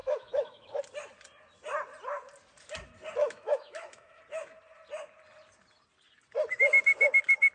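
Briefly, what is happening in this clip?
Dogs barking: a run of short, irregularly spaced barks.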